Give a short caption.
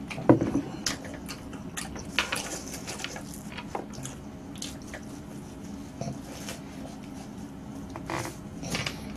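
Close-up chewing and crunching of crisp snack chips and cookie puffs, with scattered small crunches.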